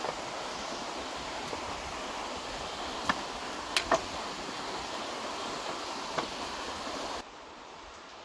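Steady rush of river rapids, water running fast over rocks, with a few short sharp knocks over it. Near the end the rush drops suddenly to a quieter, duller hiss.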